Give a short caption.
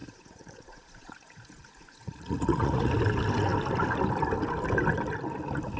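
Scuba diver breathing through a regulator underwater.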